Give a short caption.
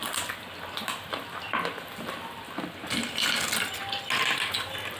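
Eating by hand, close to the microphone: irregular wet chewing and mouth smacks, with fingers mixing rice and curry on a steel plate.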